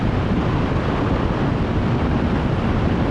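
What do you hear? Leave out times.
Steady, loud wind noise on the camera microphone of a motorcycle ridden at motorway speed, an even rush with no clear engine note above it.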